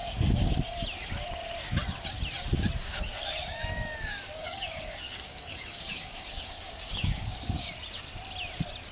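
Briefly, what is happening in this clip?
Chorus of wild birds calling: many short, repeated arched calls and quick high chirps overlapping throughout, broken by a few brief low thumps.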